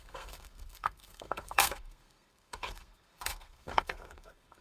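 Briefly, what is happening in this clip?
Camp cooking handling sounds: dry spaghetti and aluminium mess tins clinking and tapping under the hands.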